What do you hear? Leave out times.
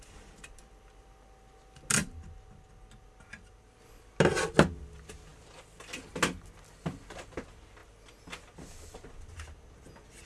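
Taarup Ten-X harvester joystick control box being taken apart by hand: its metal faceplate and circuit boards click, clink and knock against each other and the bench.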